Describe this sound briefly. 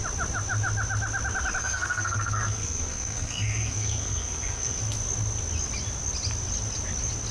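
Wild birds calling.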